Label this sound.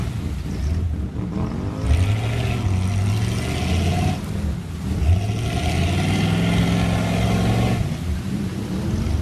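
car engine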